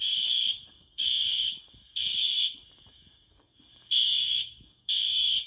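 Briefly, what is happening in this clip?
System Sensor SpectrAlert Advance fire alarm horns sounding the temporal-three evacuation pattern.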